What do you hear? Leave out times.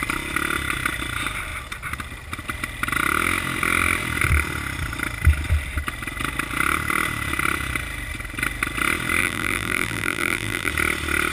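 Honda CRF100F dirt bike's small air-cooled four-stroke single-cylinder engine running while ridden, its note rising and falling with the throttle.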